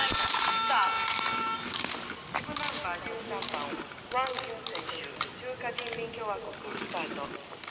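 Sharp clacks of slalom gate poles being struck by a racer, mixed with shouts and cheers from spectators along the course. There are a dozen or so separate clacks, and the sound grows fainter toward the end.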